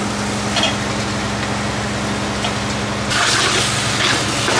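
Steady low hum of the houseboat's engine running under way. From about three seconds in there are several rough scrapes of a metal spoon stirring chicken pieces in an aluminium pot.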